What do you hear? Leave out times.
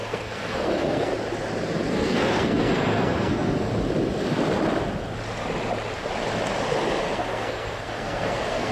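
Small waves breaking and washing up onto a sandy beach at the shoreline.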